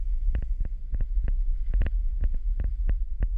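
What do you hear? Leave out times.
Wind rumbling on the microphone while skiing downhill, a steady low rumble, with irregular clicks and scrapes of skis running over the snow.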